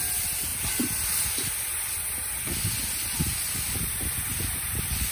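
Corn pieces and chopped seasonings sizzling in a metal pot over a wood fire, a steady hiss, with soft knocks from the ladle stirring at the start.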